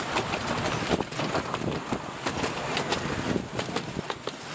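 Miniature steam railway train, a small locomotive and its open passenger coaches, passing close by, with irregular clicks and rattles from the wheels on the track.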